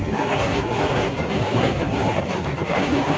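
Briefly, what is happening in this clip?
DEMU passenger train running at speed, heard from on board: a loud, steady rumble and rush with scattered clacks from the wheels over the rail joints.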